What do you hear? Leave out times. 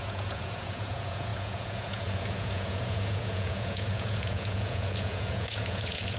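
Mince and tomato sauce simmering in a frying pan on the hob: soft bubbling over a steady low hum.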